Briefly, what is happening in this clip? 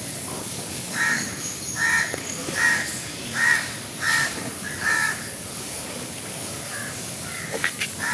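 Crows cawing.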